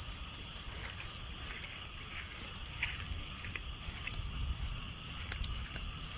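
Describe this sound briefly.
Field insects, crickets by their sound, trilling in one continuous high-pitched note that never breaks, over a low uneven rumble.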